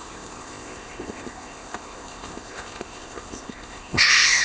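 Footsteps walking through a boggy marsh, with faint bird chirps behind them. Near the end comes a loud, harsh bird call lasting about half a second.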